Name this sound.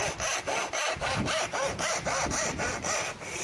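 hand saw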